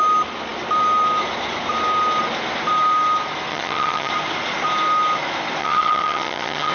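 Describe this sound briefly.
Mack roll-off truck's diesel engine running as the truck pulls up along the curb.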